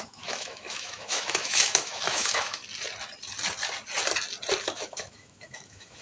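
Plastic packets crinkling and rustling as small items are pushed into a suitcase's mesh lid pocket. The handling noises are irregular and die down near the end.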